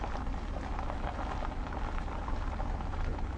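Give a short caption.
Wind buffeting the camera's microphone: a loud, steady low rumble with a dense crackle over it.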